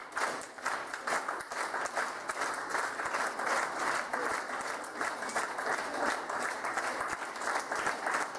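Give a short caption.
Audience of schoolchildren applauding: many hands clapping steadily without a break.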